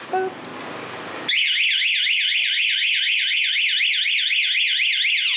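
Aftermarket motorcycle anti-theft alarm on a Honda MSX, set off by the parked bike being handled. A short beep comes first, then about a second and a half in a loud, rapid up-and-down warbling siren, which cuts off abruptly near the end.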